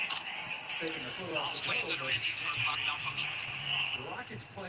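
Indistinct speech, the commentary of a televised basketball game, with a steady hiss beneath it.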